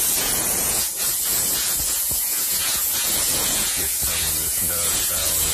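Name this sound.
air blow gun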